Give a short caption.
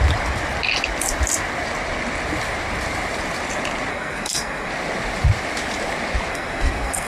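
Steady rushing of a river, with scattered sharp snaps and rustles as plant stems are cut and brush is handled with a small blade, and a few low thumps.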